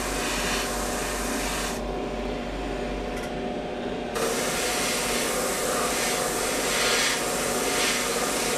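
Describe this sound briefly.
Airbrush hissing as it sprays paint in splotches, over a steady hum.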